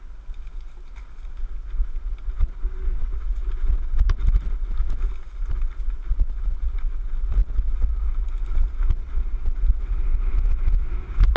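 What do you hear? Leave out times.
Wind rumble and jostling on a helmet-mounted GoPro's microphone while riding a mountain bike along a leaf-covered dirt trail.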